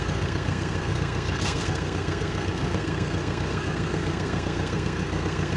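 A tractor's diesel engine runs steadily while it pulls a rear rotary tiller through waterlogged mud. There is a brief click a little under one and a half seconds in.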